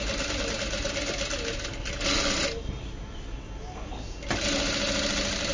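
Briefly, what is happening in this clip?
Industrial flat-bed sewing machine stitching in short runs, with a steady motor whine under the rapid needle strokes.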